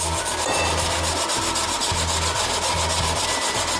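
Raw potato grated by hand on a stainless-steel box grater: quick, even rasping strokes, several a second.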